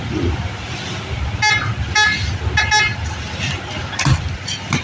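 Vishco metal detector giving short, high beeps, four in about a second and a half, as its coil passes over buried metal. Near the end come two sharp strikes of a small pickaxe into hard dirt.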